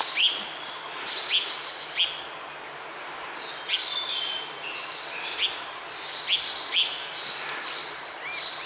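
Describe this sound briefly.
Small birds calling and singing.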